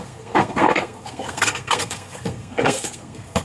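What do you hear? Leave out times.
Irregular knocks and clatter of sheet metal being handled.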